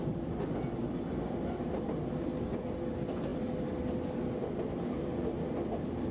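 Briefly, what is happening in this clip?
Enoshima Electric Railway train heard from inside the cab, running on the track.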